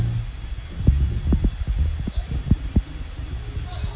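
Treadmill running with a low steady hum under regular footfalls on the belt, about three thuds a second.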